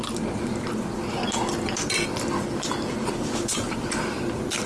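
Close-miked eating sounds: a mouthful of chili-topped fries being chewed, with irregular sharp wet clicks and smacks from the mouth.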